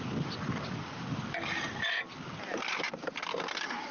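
Rustling and small clicks of hands handling fly-tying materials and tools at a vise. There is a brighter rustle about one and a half to two seconds in.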